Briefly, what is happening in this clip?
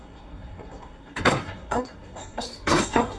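Irregular metal clanks and knocks, some briefly ringing, from chain and tools being worked at a fishing boat's chain-wound winch drum, over a low steady hum.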